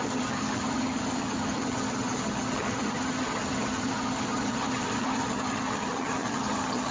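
Tour boat's motor running steadily under way, an even hum that holds one pitch throughout.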